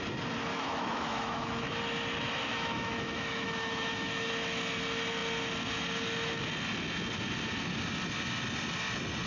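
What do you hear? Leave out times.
John Deere 9660i combine harvester running as it cuts barley close by: a loud, steady machine noise from its engine and threshing gear.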